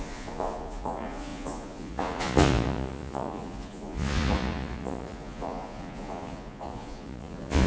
berlin, donaustraße: rathaus neukölln, bürgeramt, gang - the city, the country & me: neukölln townhall, citizen centre, hallway
the city, the country & me: february 18, 2013